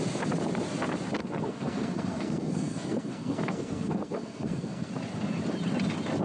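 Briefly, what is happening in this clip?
Expedition Everest roller coaster train running along its track, a steady rattle with frequent sharp clacks, and wind buffeting the microphone.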